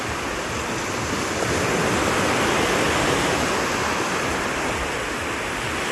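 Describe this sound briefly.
Small ocean waves breaking and washing up a sandy beach.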